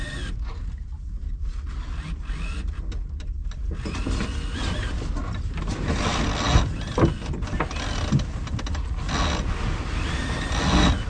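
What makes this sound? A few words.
sheet winch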